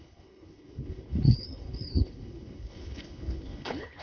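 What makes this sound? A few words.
bird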